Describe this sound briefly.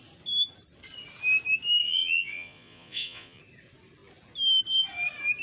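Brown-chested jungle flycatcher singing.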